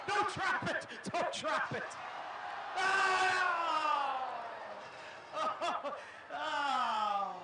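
A person laughing hard in a quick run of short bursts, then two long whoops that fall in pitch.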